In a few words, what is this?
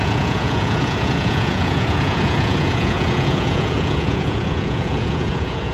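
truck engine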